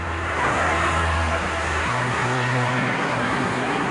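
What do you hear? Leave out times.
Road traffic.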